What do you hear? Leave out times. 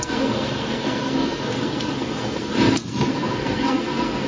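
Hammer blows on red-hot steel on an anvil while forging a raven skull pendant: a few scattered strikes.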